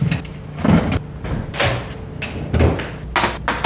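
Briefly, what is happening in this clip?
Groceries being put away by hand: eggs set into a plastic egg tray and plastic containers moved on fridge shelves, making sharp clicks and taps.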